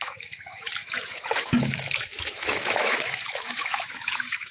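Shallow water splashing and sloshing around a net and a plastic fish crate, with a dull thump a little under two seconds in.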